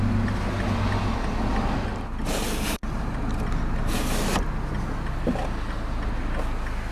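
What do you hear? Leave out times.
Steady low hum in the cabin of a 2009 Mini Cooper Clubman S, with rustling and a few sharp clicks as interior fittings such as the roof grab handle and the seat are handled.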